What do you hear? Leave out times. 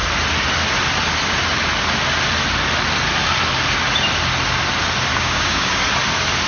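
Traffic on a rain-soaked street in steady rain: cars, a van and a motorbike passing on the wet road over a low, steady rumble of engines.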